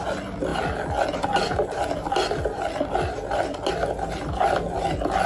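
Metal spoon stirring batter in an enamel pot, scraping repeatedly against the pot's bottom and sides with light clicks.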